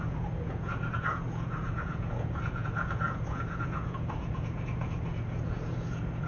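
Teeth being brushed by hand with an uncharged electric toothbrush: faint, irregular scratchy scrubbing of the bristles, over a steady low hum.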